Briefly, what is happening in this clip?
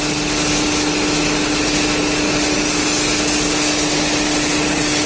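Workshop machinery running steadily.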